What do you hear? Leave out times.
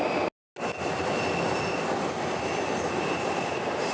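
Electric commuter trains running on steel rails.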